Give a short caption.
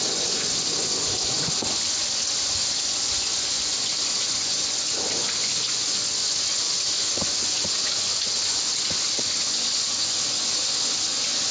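Spray from a garden hose hissing and splattering on the metal lid and panel of a gas grill.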